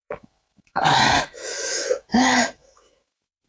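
A woman's loud, breathy vocal sounds: a sharp gasping burst about half a second in, a fainter breath after it, and a second burst with some voice in it near the end.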